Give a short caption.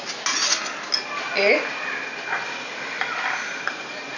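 A metal spoon clinking against a glass bowl and a small steel bowl while scooping flour, with several sharp clinks spread through.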